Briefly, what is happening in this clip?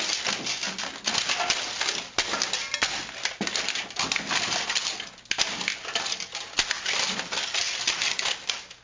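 Plastic casing and metal parts of an old 1980s word processor crunching, cracking and rattling as they are crushed and ground under a boot, in long stretches of continuous crunching broken by short pauses.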